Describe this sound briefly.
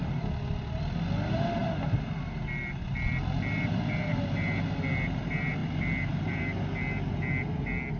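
JCB backhoe loader's diesel engine running steadily as it works, its pitch rising and falling slowly.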